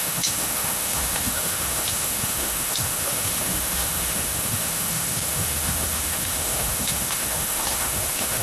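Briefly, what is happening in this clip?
Wood fire crackling under a hot stone slab, with baby octopus sizzling on the stone: a steady hiss with a few sharp pops.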